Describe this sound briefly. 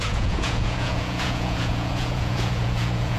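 Concrete pump truck running steadily, with irregular surges and knocks as concrete is pushed through the hose into a footer trench.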